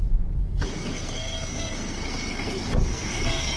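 Low rumble of a car moving slowly, cutting off abruptly less than a second in. Then a steady high hiss with a few faint brief tones and a single sharp click about three seconds in.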